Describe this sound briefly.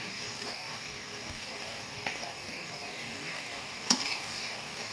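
Canton noodles and mung bean sprouts sizzling gently in a metal wok over low heat.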